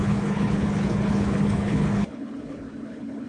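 A steady low hum over a hiss that cuts off abruptly about two seconds in, leaving quieter room tone.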